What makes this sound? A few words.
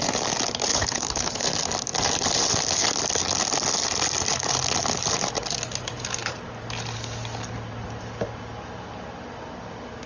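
plastic packet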